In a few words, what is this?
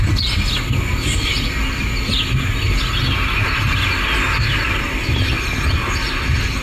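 bird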